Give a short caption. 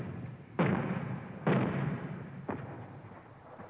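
Ceremonial artillery salute salvos, firing one after another as a victory salute: about five loud booms and two fainter ones, each sudden and dying away in a long rolling echo.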